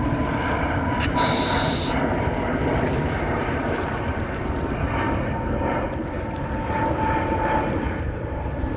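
A steady, distant engine drone with a faint wavering whine, over a low rumble of wind on the microphone. A brief hiss comes about one and a half seconds in.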